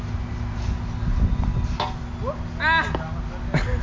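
A putter strikes a mini-golf ball once, a single sharp click about two seconds in, over a steady low rumble.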